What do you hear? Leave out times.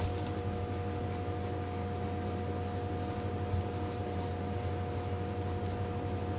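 A No. 2 wooden pencil drawing on paper over a clipboard: soft, irregular scratching of short sketching strokes. A steady low electrical hum runs underneath.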